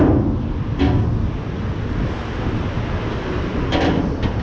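Wind and rolling rumble on the microphone of a moving bicycle, with a few sharp knocks and rattles as the bike jolts over bumps: one at the start, one about a second in, and two close together near the end.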